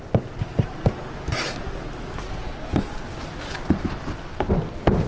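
Irregular sharp knocks of a knife or cleaver striking a wooden cutting board as braised pig's trotters are cut up, with a brief hiss about one and a half seconds in.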